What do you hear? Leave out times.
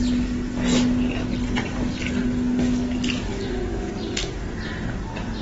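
Eating sounds: fingers mixing rice and curry on a steel plate and soft mouth clicks and smacks while chewing, as scattered wet clicks at irregular intervals.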